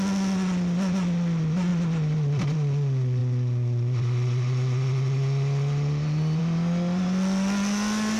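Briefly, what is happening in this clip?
Wolf GB08 sports prototype race car engine heard onboard at full racing speed.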